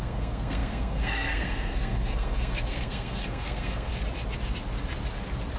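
Soft rubbing and rustling of plant fiber and animal hair as hands twist them into yarn, over a steady low rumble. A brief faint tone comes about a second in.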